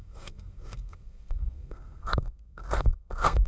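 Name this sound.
kinetic sand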